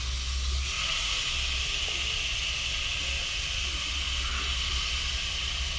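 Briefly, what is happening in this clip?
Pork pieces sizzling steadily in hot oil in a pan as they are browned.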